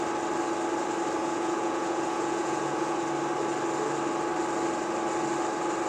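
Film projector running: a steady whirring hum with a constant low tone and a fainter higher one.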